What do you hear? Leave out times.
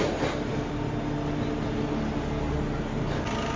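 An engine running steadily at idle.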